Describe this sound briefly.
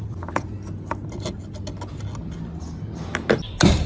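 Metal tool handling while the motor of a Makita cut-off saw is taken apart by hand: scattered clinks, taps and scrapes of screwdriver, screws and casing.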